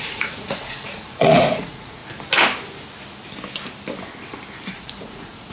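Kitchen handling sounds at a crock pot: a sharp clunk about a second in, a short scrape or swish a second later, then a few light clicks of a spoon in the crock pot's ceramic insert as the potatoes and carrots are settled into the broth.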